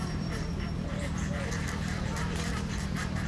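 A flock of flamingos calling: a continuous chatter of short, overlapping calls, several a second, over a steady low hum.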